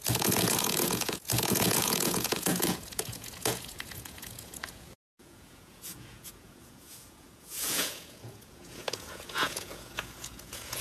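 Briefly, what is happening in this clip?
Slime squeezed and pressed in the hands, a dense run of crackles and clicks.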